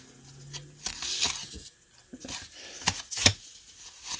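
Stack of 1991 Topps baseball cards being flipped through by hand: cardboard cards sliding against one another, with about five short sharp snaps as cards come off the stack.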